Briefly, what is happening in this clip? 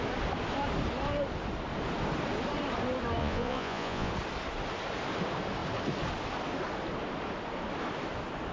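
Whitewater rapids rushing and splashing around a canoe, with wind buffeting the microphone.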